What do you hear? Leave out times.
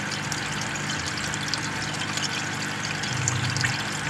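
Aquarium air stone bubbling steadily underwater, with a low hum underneath that swells in several short stretches.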